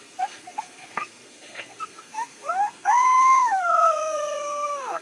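Husky puppy giving a few faint, short squeaky whimpers, then a little rising yelp and one long howl of about two seconds that slides slowly down in pitch before breaking off near the end.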